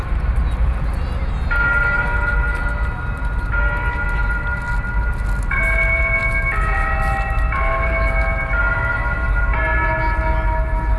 sound of the Boat traveling through, Many tourists, In the back of the clock tower chimes, Binaural recordings, Zoom H6+ Soundman OKM II
Shanghai, China, December 2013